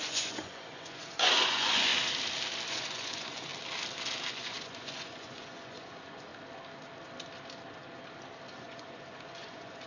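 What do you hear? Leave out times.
Cooking water and cooked hempseed poured from a stainless-steel pan into a plastic sieve in the sink to drain.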